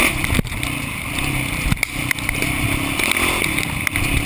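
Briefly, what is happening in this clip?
Dirt bike engine running and revving, its pitch rising and falling as the throttle is worked, with frequent sharp knocks and rattles from the rough trail.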